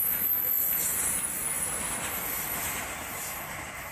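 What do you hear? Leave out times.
A long goods train of covered wagons rolling past: a steady rumble and clatter of wheels over the rails, with a thin high wheel squeal at times.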